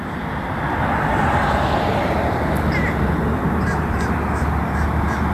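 Steady outdoor background noise with a low hum, and a few faint bird calls.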